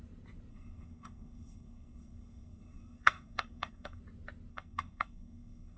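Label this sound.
paintbrush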